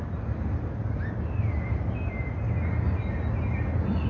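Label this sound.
bird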